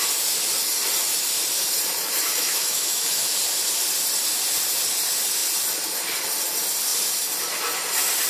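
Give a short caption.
Gas torch flame hissing steadily against a hand-held crucible, melting silver for casting.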